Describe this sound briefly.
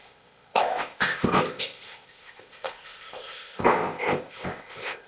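A series of irregular knocks and clatter, hard objects being handled and set down.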